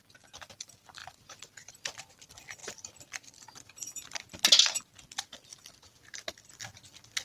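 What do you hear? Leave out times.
Dried popcorn kernels being twisted off the cob by hand and dropping into a basin: faint, irregular clicks and ticks.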